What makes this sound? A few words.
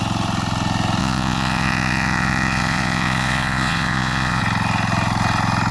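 walking tractor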